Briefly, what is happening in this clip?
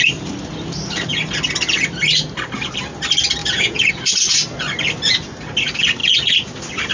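Budgerigars chirping: many short, sharp chirps in quick, irregular runs, one after another.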